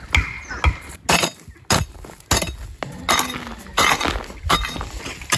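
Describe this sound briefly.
A hoe striking stony soil in sharp, irregular knocks.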